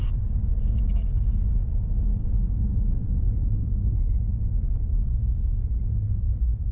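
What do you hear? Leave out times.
Road noise heard from inside a small SUV's cabin as it drives a gravel road: a steady low rumble of tyres and engine, easing off as the vehicle slows.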